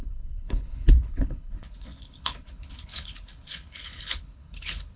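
A few sharp knocks as wooden battens and a wooden frame are handled on a workbench, then a run of short, scratchy strokes of a pencil marking the wood.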